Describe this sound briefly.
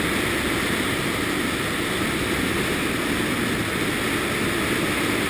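Lockheed C-130 Hercules in flight, its four turboprop engines and propellers droning steadily, mixed with the rush of air through the open rear cargo ramp.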